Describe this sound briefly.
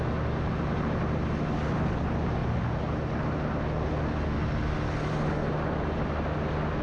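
Honda Scoopy 110's single-cylinder four-stroke engine running under way.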